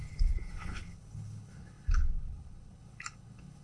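Handling noise as a paracord bracelet is worked off a paracord jig: a few soft low knocks and light clicks, the loudest knock about two seconds in.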